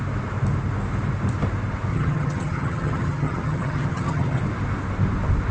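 Steady low hum with a haze of room noise, and a few faint clicks scattered through it.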